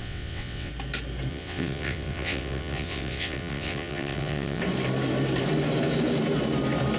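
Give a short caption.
H0 scale model train running on the layout track: irregular sharp clicks of the wheels over the rail joints.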